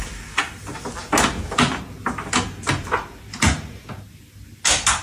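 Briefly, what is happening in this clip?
An apartment front door being opened and shut.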